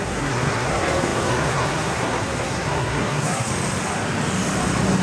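Steady street traffic noise, with a vehicle engine hum growing a little louder about four to five seconds in.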